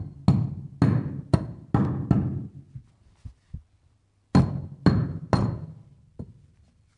erkrath, neandertal, altes museum, steinzeitwerkstatt - steinzeitwerkstatt - faustkeil und baum
klänge in der steinzeitwerkstatt des museums neandertal - hier: bearbeitung eines baumes mit dem faustkeil
soundmap nrw: social ambiences/ listen to the people - in & outdoor nearfield recordings, listen to the people